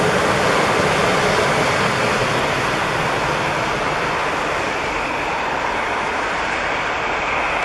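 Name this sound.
jet engine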